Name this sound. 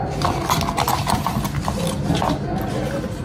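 food handling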